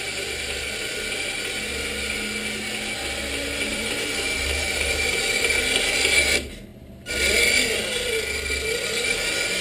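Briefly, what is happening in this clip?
1/14-scale RC Scania 6x4 truck's electric motor and gearbox whining as it drives, the pitch rising and falling as it speeds up and slows down. The sound drops out briefly several times as the truck stops.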